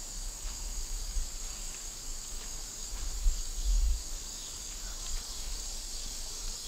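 Steady, high-pitched insect chorus from the woods, with a faint low rumble underneath that swells briefly about three seconds in.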